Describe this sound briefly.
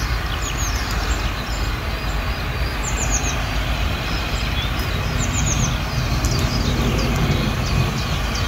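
Small birds singing, a run of short high chirps and quick falling notes, over a steady low rumble.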